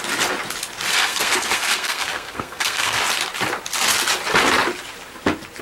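Wrapping paper being ripped and rustled off a cardboard gift box in a series of tears, with a couple of sharp knocks near the end.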